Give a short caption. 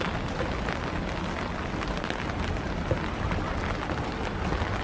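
Steady hiss of rain falling.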